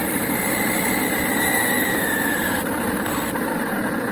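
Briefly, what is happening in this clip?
HSP radio-controlled monster truck running on grass.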